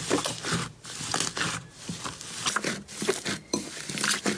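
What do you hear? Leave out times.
Thick yellow slime squeezed, torn apart and kneaded by hand.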